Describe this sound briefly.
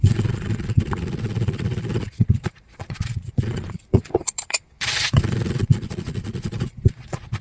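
Wooden rolling pin rolling back and forth over soft dough on a silicone mat: a low rumble broken by small knocks and taps, with pauses while the dough is lifted and turned by hand.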